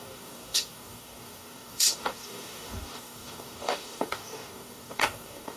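Cardboard box being cut and pried open with a knife: a brief scrape of the blade on the cardboard at the start, then a series of separate sharp clicks and taps from the knife tip and box flap, the loudest about two seconds in.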